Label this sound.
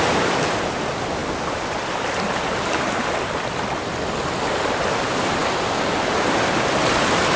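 ocean waves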